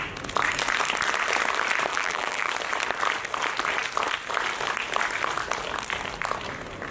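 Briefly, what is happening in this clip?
Audience applauding.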